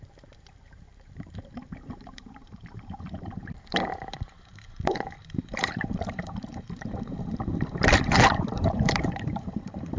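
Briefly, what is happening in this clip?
Water bubbling and gurgling close to a waterproofed action camera, coming and going in irregular bursts.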